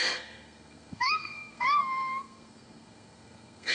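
A girl's exaggerated fake crying: two loud sobbing gasps at the start, then two short, high, squeaky rising whimpers a second or so in, and another gasping breath near the end.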